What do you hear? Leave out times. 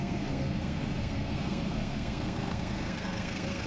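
KAI CC201 (GE U18C) diesel-electric locomotive passing close by, its diesel engine running loud.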